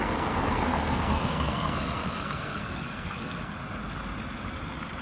Sound effects > Vehicles
car rain 13
rain, vehicle, car